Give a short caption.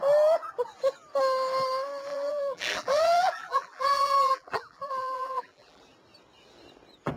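A man's stifled laughter behind a hand over his mouth.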